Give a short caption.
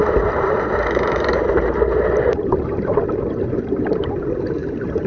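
Underwater ambience picked up by a camera in a diving housing: a steady, muffled low rumble with gurgling water.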